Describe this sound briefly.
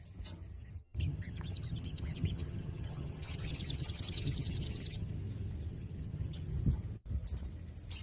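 Olive-backed sunbird singing.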